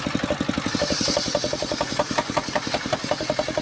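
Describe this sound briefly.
Engine-driven mobile circular saw rig running steadily, its large blade ripping timber into beams.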